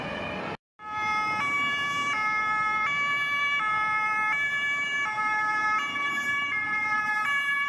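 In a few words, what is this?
siren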